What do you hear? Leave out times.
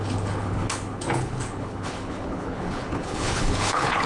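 Metal hand tools and parts clinking and clattering.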